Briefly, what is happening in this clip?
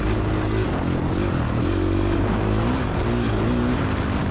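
Dirt bike engine heard from on the bike, revving up and down over and over as the rider works the throttle and gears.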